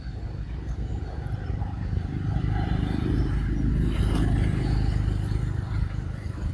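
Low rumble of a passing motor vehicle, swelling to a peak about four and a half seconds in and then fading.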